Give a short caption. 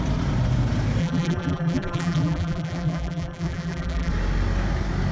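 Road traffic going by.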